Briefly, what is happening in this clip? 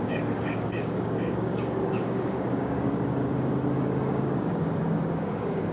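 Outdoor field ambience: a steady low hum under a constant hiss.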